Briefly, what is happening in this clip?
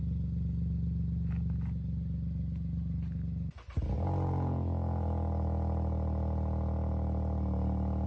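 Seat Ibiza 1.0 TSI three-cylinder turbo engine through a straight-piped catback exhaust with no resonator or silencers.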